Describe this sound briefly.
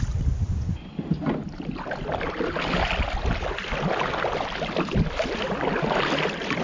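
Double-bladed kayak paddle dipping and pulling through the water, splashing and dripping with each stroke.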